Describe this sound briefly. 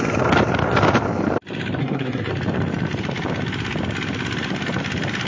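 Kubota ZT155 two-wheel tractor's single-cylinder diesel engine running steadily under load while it hauls a trailer of rice sacks through deep mud.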